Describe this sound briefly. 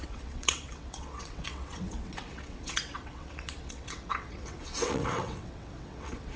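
Close-up mouth sounds of someone eating cooked snails: chewing and biting, with many irregular sharp wet clicks and smacks.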